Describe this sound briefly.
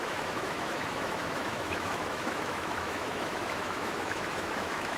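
River water flowing past, a steady, even rush of moving water.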